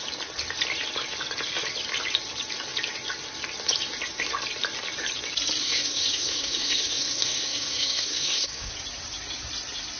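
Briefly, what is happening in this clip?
Keema-stuffed bitter gourds sizzling and crackling as they fry in hot oil in a stainless steel pot, turned with a metal spoon.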